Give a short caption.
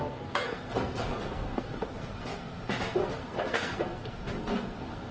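A spoon knocking and scraping against an aluminium sauté pan as penne are stirred through their sauce.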